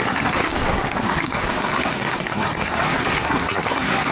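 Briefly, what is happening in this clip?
Acqua pazza broth with clams bubbling at a simmer in an iron pan.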